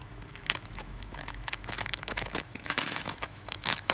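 Scissors cutting through a thin plastic bag, the plastic crinkling and rustling in a string of sharp clicks, busiest about three seconds in.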